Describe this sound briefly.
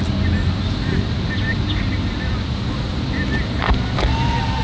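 FPV drone's motors and propellers whining.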